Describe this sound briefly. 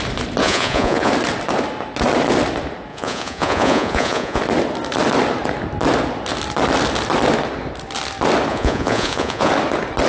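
Street fireworks and firecrackers going off together: a near-continuous run of bangs and crackles, with rockets launching one after another.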